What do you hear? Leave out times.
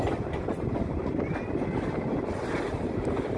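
Train running, with a steady rattle and irregular clacks of the wheels over the rails.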